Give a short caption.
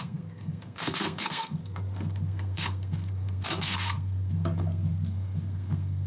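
Makita cordless driver driving screws through a metal lathe faceplate into a wooden vase.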